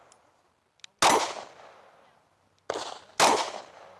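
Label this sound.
pistol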